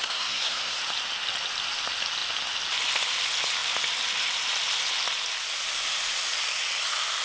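Homemade burgers frying in a pan: a steady sizzle with a few small pops.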